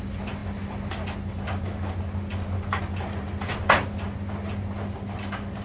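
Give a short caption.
Light taps and clinks from handling a glass-powder sifter and powder jars.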